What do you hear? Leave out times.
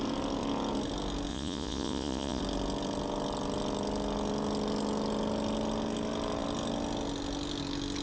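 Traffic at an intersection: a steady engine hum from vehicles idling at a red light.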